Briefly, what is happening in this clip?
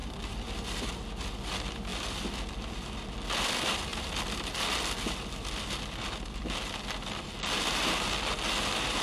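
Heavy rain pelting a moving car, heard from inside the cabin, mixed with tyre hiss on the flooded road.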